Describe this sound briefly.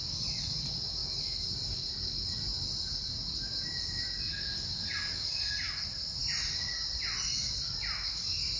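Forest insects buzzing in a steady high drone, with runs of short chirping bird calls at times and a low rumble underneath.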